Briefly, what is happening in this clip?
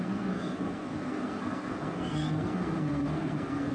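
A motor vehicle engine running.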